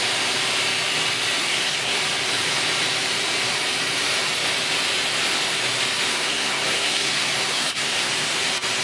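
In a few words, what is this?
edgebander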